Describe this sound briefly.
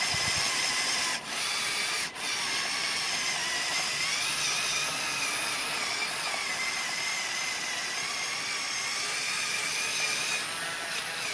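Electric motors and gear train of a LEGO Technic Mercedes-Benz Zetros trial truck whining steadily as it drives, the pitch wavering up and down with the load.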